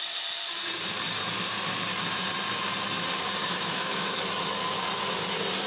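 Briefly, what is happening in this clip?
Angle grinder converted into a small chainsaw, running at speed as its chain cuts through a wooden board: a loud, steady power-tool whine.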